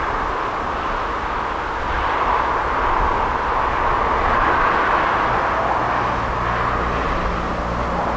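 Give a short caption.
A road vehicle passing at a distance.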